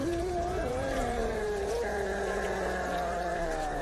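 A long held, wavering tone from the anime's soundtrack: one pitched sound that rises over the first second, then slowly sags and wavers.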